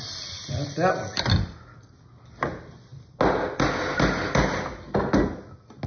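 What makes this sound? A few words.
router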